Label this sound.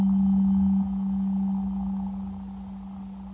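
singing bowl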